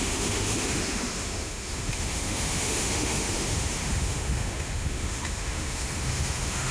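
Wind buffeting the microphone in an uneven low rumble, over a steady outdoor hiss of small waves on the shore.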